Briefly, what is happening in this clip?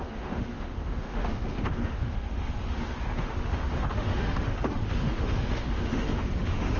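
Wind buffeting the action camera's microphone while a mountain bike descends a rocky trail: a steady rush with tyre noise and frequent short rattles and knocks from the bike.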